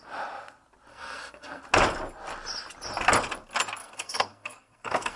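Wooden door being worked and pulled shut, its lever handle and frame giving several sudden knocks and rattles, the loudest about two seconds in and another near the end.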